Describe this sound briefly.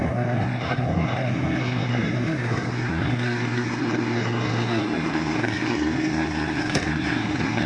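The twin Pratt & Whitney R-1830 radial engines of a PBY Catalina flying boat running hard on its takeoff run across the water and climbing away.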